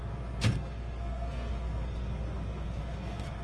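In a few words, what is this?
kitchen equipment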